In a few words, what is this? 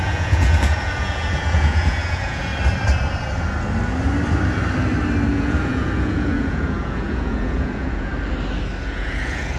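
tram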